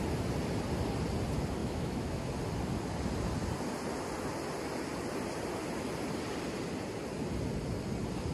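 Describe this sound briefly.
Rough surf breaking and washing up on a sandy beach, with wind gusting on the microphone.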